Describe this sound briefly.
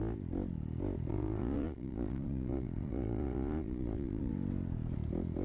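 Dirt bike engine being ridden hard, its pitch rising and falling over and over as the throttle is opened and shut, with knocks and rattles from the bike over rough, rocky ground.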